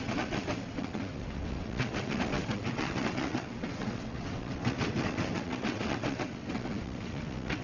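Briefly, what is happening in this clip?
Train cars rolling past close by.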